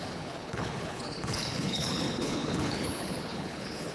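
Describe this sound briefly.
Basketball being dribbled and bouncing on a hardwood court, with short high-pitched squeaks of sneakers on the floor and indistinct players' voices, all in a reverberant gym.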